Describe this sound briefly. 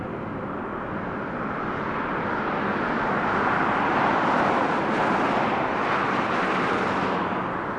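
Wide-body jet airliner engines, a loud rushing noise with a faint high whine on top.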